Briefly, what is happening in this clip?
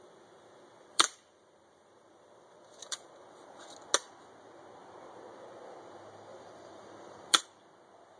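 UKArms M180C2 spring pump-action airsoft shotgun being fired repeatedly at a target: about fifteen sharp snaps at uneven spacing, some in quick pairs.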